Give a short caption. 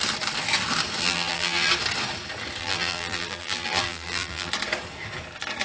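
Cordless reciprocating saw cutting along the underside of rotted subfloor and through the rusty staples that hold it, with a continuous rattling, crunching noise of wood and metal.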